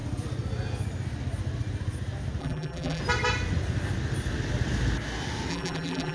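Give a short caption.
Street traffic with a steady rumble of motorcycle and car engines, mixed with people talking all around.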